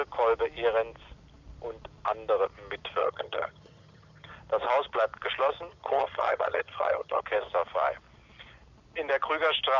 theatre st. gallen
automatic daily announcement about schedule for shows and rehearsals.
recorded june 30th, 2008.
project: "hasenbrot - a private sound diary"
Saint Gallen, Switzerland